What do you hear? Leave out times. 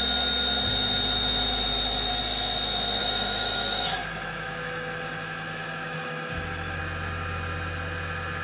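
6090 CNC router running a carving program: the spindle motor runs steadily while the stepper motors drive the gantry across the workpiece. Its steady whining tones change abruptly several times as each move starts and stops.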